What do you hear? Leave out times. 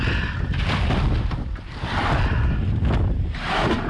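Strong wind buffeting the microphone in a heavy, uneven low rumble, with several louder rustling surges.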